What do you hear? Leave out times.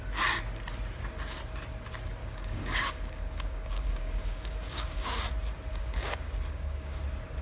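Hands handling a Baellery cowhide leather zip wallet: light rubbing and rustling of the leather.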